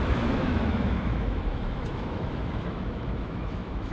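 Outdoor city street noise: a steady rumble of passing traffic that fades slowly.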